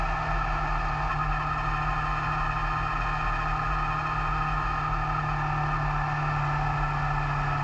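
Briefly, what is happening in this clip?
BMW S1000R's inline-four engine running at road speed.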